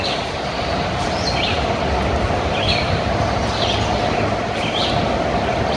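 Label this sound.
bird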